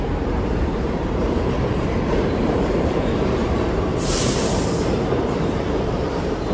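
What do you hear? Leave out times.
New York City subway train running through the station: a steady rumble of the train and its wheels on the rails.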